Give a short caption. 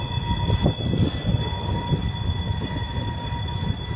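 Empty tank cars of a freight train rolling past: a steady low rumble of steel wheels on rail.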